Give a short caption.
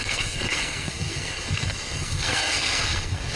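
Snowboard sliding down a groomed piste.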